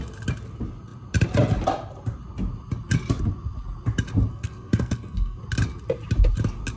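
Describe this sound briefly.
Popcorn kernels popping inside a lidded stainless steel saucepan on a gas burner.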